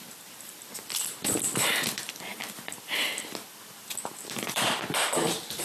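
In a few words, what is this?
rustling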